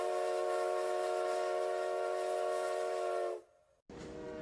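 Steam locomotive chime whistle blowing one long, steady chord that cuts off about three and a half seconds in. Shortly before the end, a different, quieter horn chord starts abruptly.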